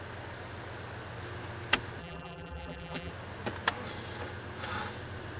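Low steady rumble of a distant train, with three sharp clicks: one about one and a half seconds in and a close pair about three and a half seconds in.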